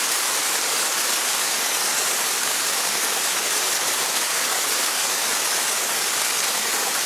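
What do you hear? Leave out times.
River water pouring over a low-head dam's spillway and churning below it.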